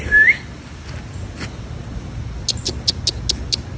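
Small animal or bird calls: two short rising chirps at the start, then from about two and a half seconds in, a quick run of high, thin chips, about five a second.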